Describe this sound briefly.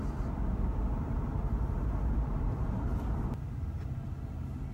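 Steady low rumble of road and engine noise inside the cabin of a moving vehicle.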